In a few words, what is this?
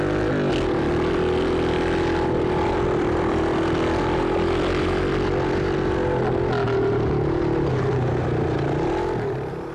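dirt bike engine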